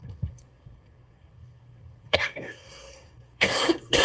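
A person coughing: a sudden cough a little past halfway, then a louder one near the end.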